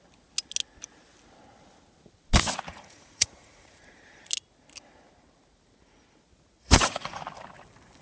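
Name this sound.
revolver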